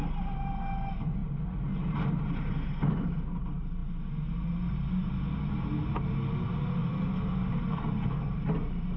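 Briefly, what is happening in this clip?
Garbage truck running, heard from inside its hopper: a steady low drone of engine and hydraulics, with knocks and clatters coming and going at irregular times.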